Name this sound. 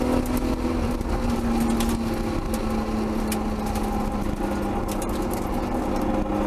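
car engine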